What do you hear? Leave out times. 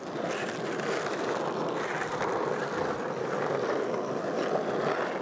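Skateboard wheels rolling on the concrete of a skatepark, with sharp clacks of the board popping and landing scattered through.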